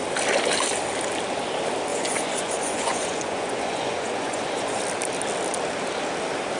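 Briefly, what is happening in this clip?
Steady flow of a river current, with short bursts of splashing at the surface from a hooked brown trout being played on a fly rod.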